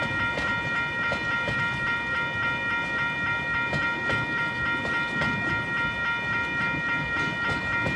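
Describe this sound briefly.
Freight train wagons rolling steadily across a level crossing, wheels clattering over the rail joints, while the crossing's warning bell rings continuously over them.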